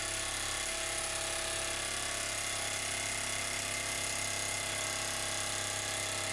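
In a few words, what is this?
impact wrench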